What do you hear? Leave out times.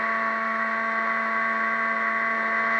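Model boat's motor running with a steady, even whine.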